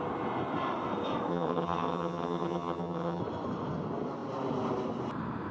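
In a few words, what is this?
jet airliner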